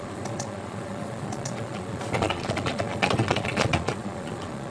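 Typing on a computer keyboard: a few scattered keystrokes, then a quick run of them lasting about two seconds from a little before halfway.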